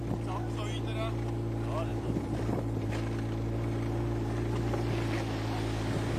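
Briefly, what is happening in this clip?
An engine running steadily throughout.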